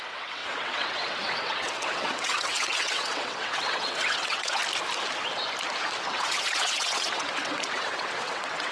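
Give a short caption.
River water flowing along the bank, with hands splashing and rinsing in the shallows in irregular bursts.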